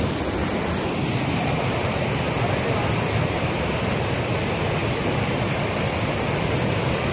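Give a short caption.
Muddy floodwater rushing in a fast, heavy torrent and pouring over a road edge: a steady, loud noise of water.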